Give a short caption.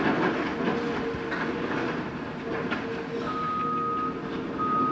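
Caterpillar excavator demolishing a masonry wall: its engine runs with a steady hum while the bucket breaks the wall.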